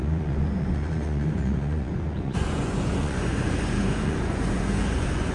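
Passenger train rolling slowly through a station, a steady low rumble heard from inside the coach. The sound turns brighter and hissier about two and a half seconds in.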